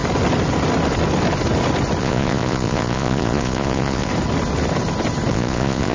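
Helicopter in flight heard from on board: a steady, even rush of engine and rotor noise with a faint steady whine under it.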